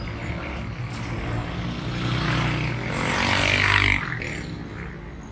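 A motor vehicle's engine passing close by on the street. It grows louder to a peak about three and a half seconds in, then falls away suddenly.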